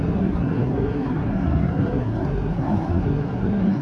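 Vaishali Superfast Express passenger coaches rolling past on the next track as the train pulls in to stop: a steady rumble of wheels on rail.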